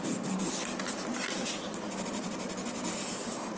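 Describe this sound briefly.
Watercolor pencil shading on a paper card.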